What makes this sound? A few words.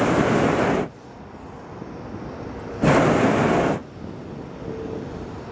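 balloon burner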